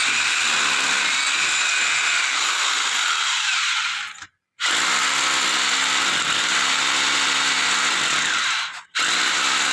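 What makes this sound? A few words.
electric drill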